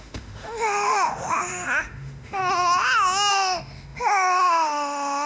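Baby babbling and cooing in three drawn-out, high-pitched vocalizations whose pitch rises and falls, with a short fourth one near the end.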